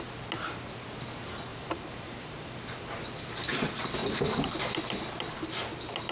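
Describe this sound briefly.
Boston terrier scampering and pouncing at a plush toy on carpet.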